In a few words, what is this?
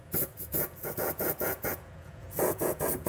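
spray paint can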